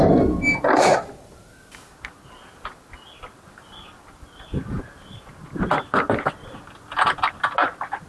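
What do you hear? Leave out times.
Collapsible steel scissor gate being handled: metal rattles and knocks.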